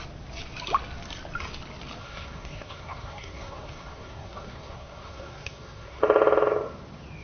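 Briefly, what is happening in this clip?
Water dripping and small crackles.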